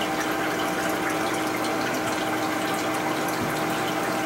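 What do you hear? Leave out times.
Fish tank water bubbling and trickling steadily from its aeration, with small drip-like pops over a faint steady hum.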